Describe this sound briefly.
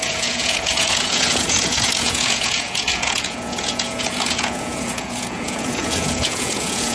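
Vacuum cleaner motor running with a steady whine while it sucks up shiny confetti debris from carpet, the pieces rattling and clicking through the head in irregular bursts.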